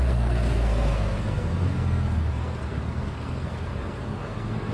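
A Mazda MX-5 sports car's engine running as it drives slowly past and away. Its low note is loudest at first and fades over the first couple of seconds.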